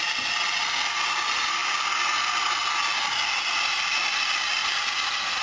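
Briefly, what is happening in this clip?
Steam locomotive SR U Class No. 1638 standing with steam up, giving a steady hiss of escaping steam.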